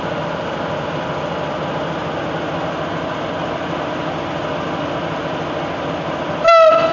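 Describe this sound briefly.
SM42 diesel shunting locomotive's a8C22 diesel engine running steadily as the locomotive moves slowly.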